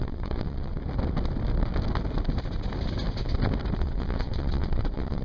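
Heavy wind buffeting the microphone at the open door of a moving Indian Railways passenger coach, over the train's steady running noise.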